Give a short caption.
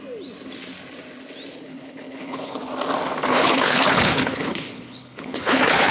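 Mountain bike rolling over a dirt forest path and coming up close.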